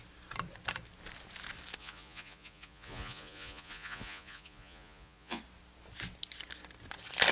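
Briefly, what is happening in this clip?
Adhesive tape being peeled off a rifle stock and crumpled, in irregular rustling, tearing pulls.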